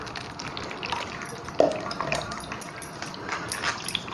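Blended watermelon juice pouring from a steel mixer jar into a wire-mesh strainer, with a brief clink about two seconds in. Near the end a spatula scrapes the pulp against the mesh in quick short strokes as the juice drips into the bowl below.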